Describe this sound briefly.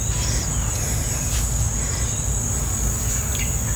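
A steady high-pitched insect chorus.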